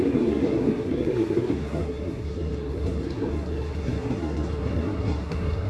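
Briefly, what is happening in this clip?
Departing express train hauled by an Alsthom diesel-electric locomotive.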